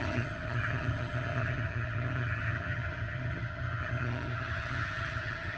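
Snowmobile engine and track running steadily at speed, heard from the rider's helmet.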